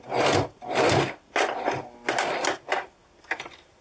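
Electric domestic sewing machine stitching in about five short start-stop bursts, each around half a second, as it sews a few stitches at a time over the end of an elastic ear loop.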